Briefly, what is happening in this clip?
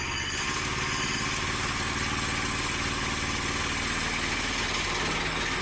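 Woodland Mills HM122 sawmill's small gas engine being pull-started from cold.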